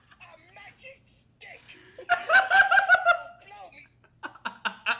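A man laughing hard in bursts. The loudest burst, about two seconds in, is a rapid run of high 'ha' pulses, and a shorter burst follows near the end.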